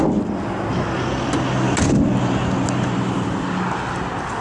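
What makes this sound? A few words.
van door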